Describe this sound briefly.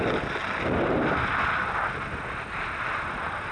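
Wind buffeting the microphone over the rolling crunch of an electric mountain bike's knobby tyres on sand and gravel.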